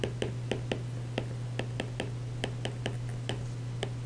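Stylus tip clicking against a tablet surface while handwriting, about a dozen faint, irregular taps, over a steady low electrical hum.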